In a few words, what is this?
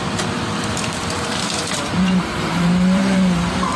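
wheel loader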